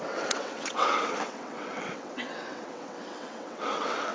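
A man breathing hard in several short, noisy breaths, with a single sharp click about three-quarters of half a second in.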